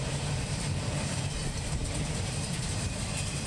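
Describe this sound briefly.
Freight train of empty double-stack intermodal well cars rolling past, the wheels on the rails making a steady, unbroken rumble with a low hum underneath.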